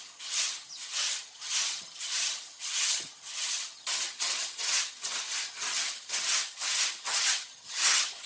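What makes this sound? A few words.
hand tool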